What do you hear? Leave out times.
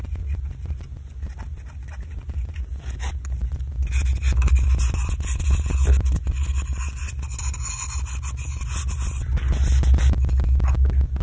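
Light scratching and rubbing of a thin bamboo spatula worked along a crack in a glazed ceramic bowl, spreading urushi lacquer.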